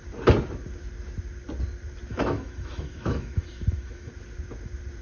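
Tubular metal aftermarket front bumper knocking and clunking against the UTV's frame as it is worked into the mounting holes: five or six separate knocks, the loudest about half a second in.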